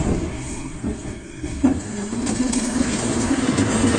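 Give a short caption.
Moscow Metro 81-717 train.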